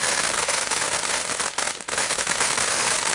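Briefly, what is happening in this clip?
Consumer ground firework fountain spraying crackling stars: a loud, dense, continuous crackle of many tiny pops.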